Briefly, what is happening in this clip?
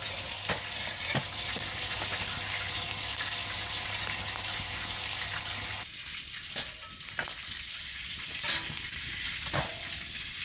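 Open wood fire crackling steadily, with scattered sharp pops and snaps from the burning logs.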